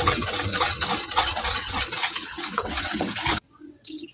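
Wire whisk stirring buckwheat flour and water in a bowl, mixing pakora batter: a quick, continuous scratching and clicking of the wires against the bowl that stops abruptly about three and a half seconds in.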